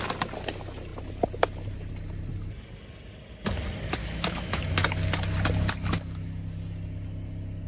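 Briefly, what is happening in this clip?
Water-filled balloons bursting under a car's tyre.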